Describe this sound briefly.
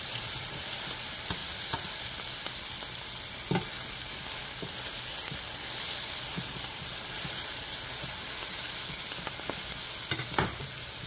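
Sliced onions, sweet peppers and tomato frying in oil in a stainless-steel skillet.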